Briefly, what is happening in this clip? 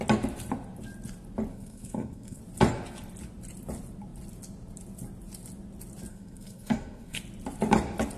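Plastic potato masher pressing and knocking against a nonstick frying pan as canned red kidney beans are mashed.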